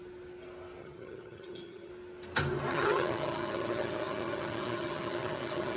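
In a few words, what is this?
lathe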